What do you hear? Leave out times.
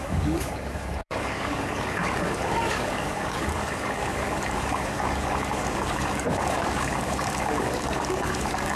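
Water trickling and splashing steadily in small decorative water fountains.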